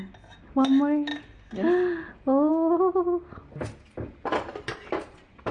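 Dishes and cutlery clinking, with a run of short sharp clinks in the second half. Several short wordless vocal sounds come in the first half.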